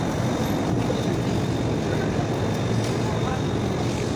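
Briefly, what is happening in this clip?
Heavy low rumble of a train heard from inside the passenger car.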